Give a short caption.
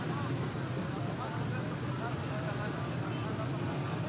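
Loud, steady din of a large marching crowd, many voices at once. Vehicle horns toot briefly now and then.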